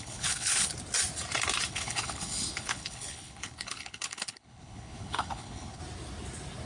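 Crinkling and rustling of a gelatin packet as it is shaken out over a plastic bowl, a quick irregular run of crackles that cuts off abruptly, followed by one short click.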